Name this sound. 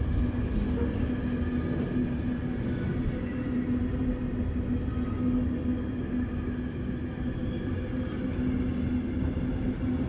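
train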